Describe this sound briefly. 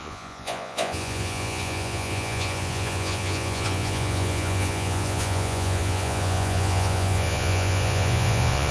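A heavy farm-machine engine running steadily.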